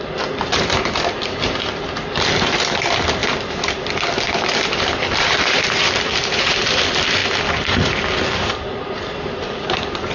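Paper coffee filters rustling and crinkling as they are peeled apart from a stack and bunched up by hand, with a single sharp tap about seven and a half seconds in. The rustling dies down about eight and a half seconds in.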